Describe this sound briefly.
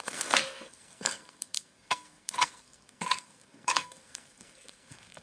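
Glowing wood embers and charcoal raked and scraped around a metal drum, a fast run of crunching, scraping strokes.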